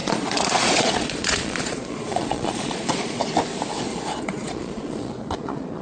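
Cardboard blind box and its plastic-wrapped contents being handled: a dense run of crinkling and small clicks as the box is opened in the first two seconds, then scattered light taps and ticks as the foil bag drops onto the table and the card is drawn out.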